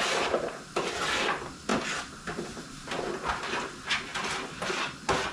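Kitchen handling noises at the stove: a run of short scraping and rustling sounds, with a sharp knock about five seconds in.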